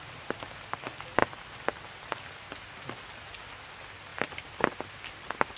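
Rain falling on tree leaves: a steady hiss with many separate close drops tapping irregularly, most thickly about four and a half seconds in.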